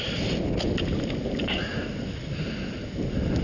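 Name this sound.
footsteps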